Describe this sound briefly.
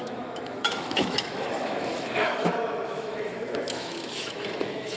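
Hand ratchet clicking in irregular runs as a wheel-bearing adjusting nut is run down onto a truck axle spindle, with sharp metal clinks of socket and nut.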